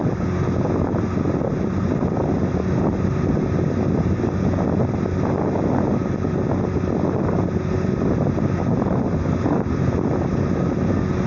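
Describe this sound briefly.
A small motorboat's engine running steadily, with wind noise on the microphone.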